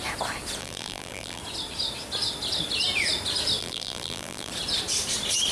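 Small birds chirping, a steady run of short high notes several times a second with an occasional falling whistle, turning into a quicker, sharper burst of chirps near the end.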